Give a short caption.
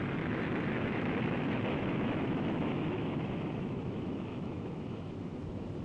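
Jet engine noise from a Boeing B-52 mothership flying past, fading gradually as it draws away.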